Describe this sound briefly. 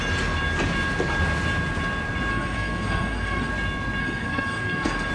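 CSX intermodal freight train of container cars rolling steadily through a grade crossing, with the continuous rumble and clatter of its cars. A steady high ringing tone runs throughout.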